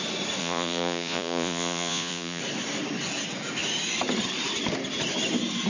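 Electric R/C monster trucks driving on a concrete floor: motor and gear whine rising and falling with the throttle, over tyre noise, with a few sharp knocks as the trucks hit ramps and land.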